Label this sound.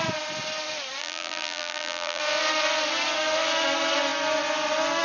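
drone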